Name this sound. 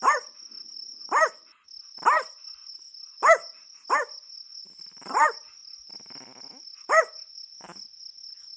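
dog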